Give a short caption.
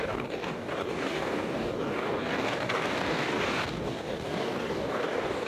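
Steady wind rushing over a skier's camera microphone while skiing downhill, mixed with the skis running over the snow.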